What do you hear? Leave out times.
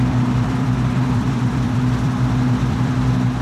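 John Deere 1188 combine harvester cutting and threshing standing winter wheat: engine and machinery running at a steady, even pitch, with a regular low pulse beneath.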